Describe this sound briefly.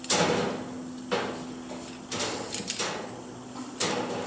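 Climbing rope being handled and pulled through an aluminium figure-eight descender: a series of short rope swishes and rubs.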